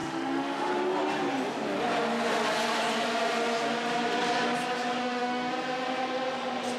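Judd GV4 4.0-litre 72° V10 of a 2001 Dallara SP1 running at a steady fast idle. Its note eases down slightly about two seconds in, then holds level.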